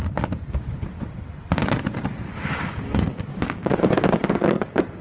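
Aerial fireworks bursting: a loud bang at the start, then a rapid run of sharp bangs and crackles that thickens from about one and a half seconds in.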